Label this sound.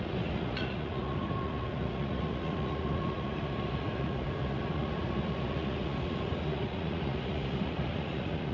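jet engine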